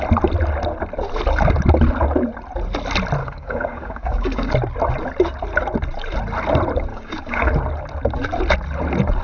São Miguel-Azores-Portugal, 7 Cidades lake, water on metal tube piezo
Sete Cidades, Portugal, 2 November 2010